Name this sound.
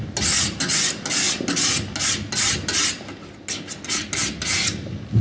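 paint mixing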